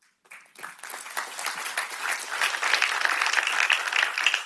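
Audience applauding. The clapping begins about half a second in, swells to a dense patter, and tails off near the end.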